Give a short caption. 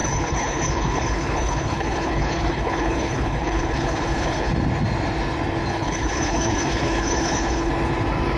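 ChME3 shunting diesel locomotive's six-cylinder engine running steadily as it slowly hauls a string of three electric locomotives, with the rumble of their wheels on the rails and a faint high wheel squeal a couple of times.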